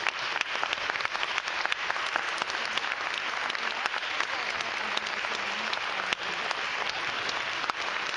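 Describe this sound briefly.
Audience applauding steadily, a dense, unbroken clapping of many hands.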